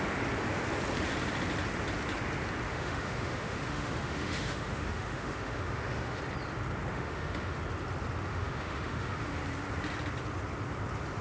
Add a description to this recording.
I know this old willow tree from my teens. It was looking monstrous even then and now, after all years, the tree is starting to fall apart. Several gigantic branches are broken and lay on the ground. It's dangerous to stand under the willow in windy days because you don't know what branch will break and fall down. Maybe some day I will not find the willow standing, so today I have recorded it in the wind. Just placed small mics in the cracks in the bark....